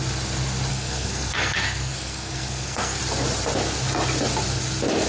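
Wooden spatula stirring freshly added tomato puree into a sizzling onion masala in a non-stick pan. A low, steady sizzle runs under a few short scrapes and knocks of the spatula against the pan. The strokes begin about a second in, and the strongest comes near the end.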